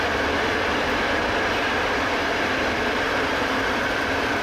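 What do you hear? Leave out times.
Electric-hauled passenger train, a PKP EU07 locomotive with a rake of coaches, passing by on the main line. The steady rolling noise.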